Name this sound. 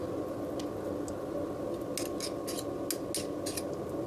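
spoons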